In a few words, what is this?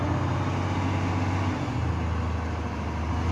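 truck engine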